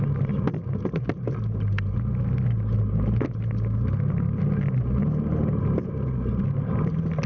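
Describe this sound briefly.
Quad bike engine running as it is ridden over rough ground, its pitch rising and falling with the throttle.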